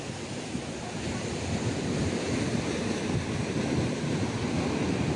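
Steady rushing of the Basaseachi waterfall in rainy-season flow, mixed with wind buffeting the microphone, growing slightly louder toward the end.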